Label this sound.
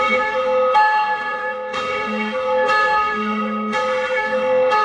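church bell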